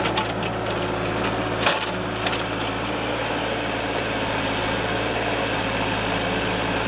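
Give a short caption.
Kubota mini excavator's diesel engine running steadily under working load.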